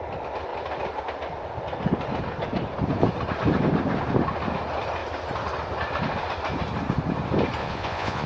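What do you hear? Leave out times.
Distant train approaching along the line.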